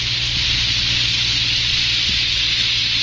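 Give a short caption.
A huge flock of starlings calling all at once, a dense, steady, high-pitched din of chatter.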